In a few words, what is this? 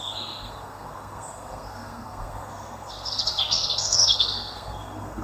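songbird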